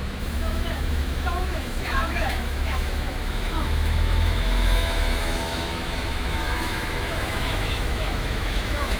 Gongzheng Rd., Luodong Township - Restaurant and traffic sound
Restaurant and traffic sound, Rainy day, Binaural recordings, Sony PCM D100+ Soundman OKM II
Yilan County, Luodong Township, 公正路65號